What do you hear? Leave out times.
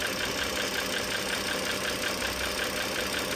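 A 2009 Dodge Journey SXT's 3.5-litre V6 idling, heard up close, with a fast, steady clicking, tapping noise. The owner takes it for the rocker arm assemblies: a sheared pin lets the rocker shafts shift, so the rocker arms no longer get enough oil.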